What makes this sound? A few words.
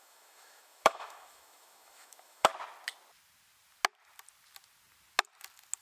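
maul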